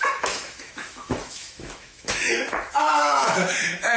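A few short knocks and rustles, then from about halfway a man's loud, high, drawn-out wordless cries, excited vocal outbursts of the kind that laughter makes.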